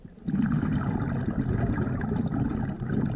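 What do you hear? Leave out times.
Scuba regulator breathing heard underwater: long bubbling, gurgling exhalations alternating with short hissing inhalations, about four breaths in a slow, even cycle.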